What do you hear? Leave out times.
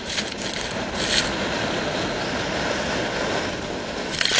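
Storm surf breaking against a pier, a continuous rush of churning water and spray.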